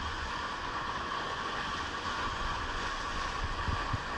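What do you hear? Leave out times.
Rushing whitewater of a river rapid, a steady hiss of moving water, with wind rumbling on the microphone.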